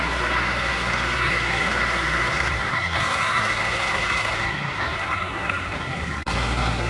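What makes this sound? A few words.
loader engine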